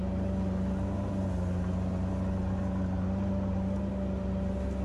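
Sherp ATV's diesel engine running at a steady speed under load as the machine drives over tall grass and brush, a constant hum that holds one pitch.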